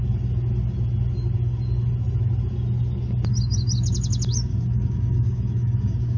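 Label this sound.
songbird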